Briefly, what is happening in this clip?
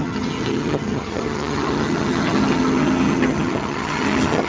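Caterpillar 320C hydraulic excavator's six-cylinder diesel engine running under load as the bucket digs dry soil, its pitch rising and falling with the hydraulic work.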